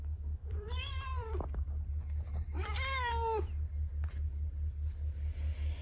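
Grey-and-white domestic cat meowing twice, each meow about a second long with a slight rise and fall in pitch, over a steady low hum.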